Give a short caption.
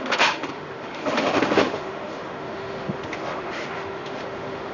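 Sheet-metal box fan housing being handled and turned over by hand.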